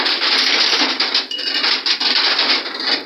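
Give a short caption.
Batter sizzling and crackling on a hot aluminium pan.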